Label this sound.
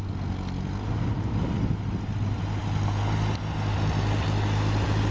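tractor engine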